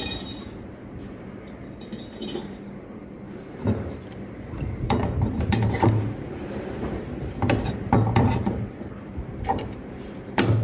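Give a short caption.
Metal parts clinking and knocking on a wooden workbench as coil springs are fitted onto the steel rods of a homemade router base and an angle grinder is set onto it. The sounds come as scattered clinks and dull thumps.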